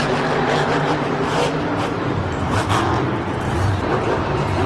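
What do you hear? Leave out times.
Monster truck engines, big supercharged V8s, running loud with the pitch rising and falling as the drivers rev and let off. A few short knocks punctuate the engine sound.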